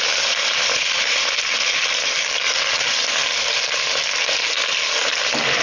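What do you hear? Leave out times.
Raw chicken breast pieces sizzling in hot oil with onion and garlic in a stainless steel pot.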